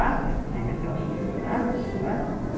kasinsky: a day in my life
...actors arrived. Organize themselves before the show...